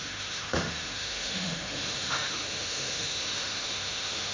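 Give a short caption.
Tap water running steadily into a bathroom sink.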